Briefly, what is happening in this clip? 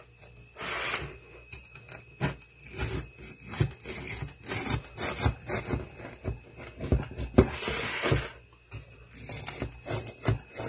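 Knife cutting down through the crunchy pecan crumb topping and cake in a glass baking dish: irregular crunching and scraping strokes with short pauses between cuts.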